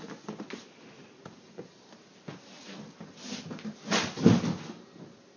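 Cardboard and styrofoam packaging of a large box being handled: a few light knocks and rustles, then a louder rubbing scrape lasting about half a second, some four seconds in.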